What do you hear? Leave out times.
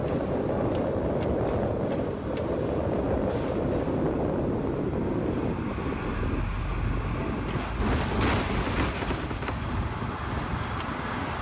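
Hong Kong double-decker electric tram running along street track, heard from on board the upper deck.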